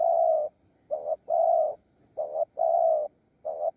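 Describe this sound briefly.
Spotted dove cooing.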